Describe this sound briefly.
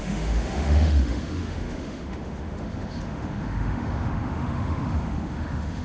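Street noise of road traffic.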